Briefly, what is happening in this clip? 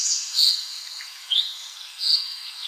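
Songbirds singing.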